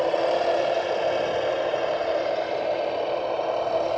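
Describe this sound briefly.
Radio-controlled scale model construction vehicles, a wheel loader and a 6x6 truck, driving under power.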